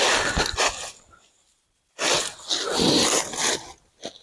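Footsteps crunching through dry fallen leaves, then, after a break of about a second, leaves rustling as a dead deer is grabbed by the leg and turned over on the leaf litter.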